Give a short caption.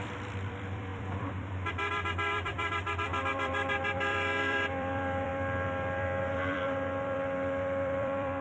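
Vehicle horns sounding in long, steady tones.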